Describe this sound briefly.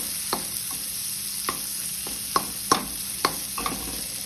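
Chopped onion sizzling as it fries in hot oil in a pan, with a steady hiss.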